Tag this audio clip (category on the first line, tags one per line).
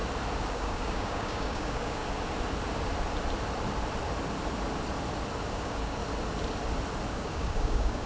Soundscapes > Nature
phenological-recording
natural-soundscape
nature
meadow
raspberry-pi
alice-holt-forest
field-recording
soundscape